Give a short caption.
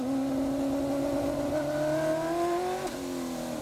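Onboard sound of a racing car's engine, heard from the cockpit, with its note climbing again and again under acceleration and falling away under braking and lift-off through the corners.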